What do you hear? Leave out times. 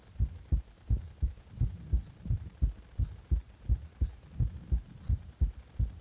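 Human heartbeat: a steady, regular series of low, dull thumps.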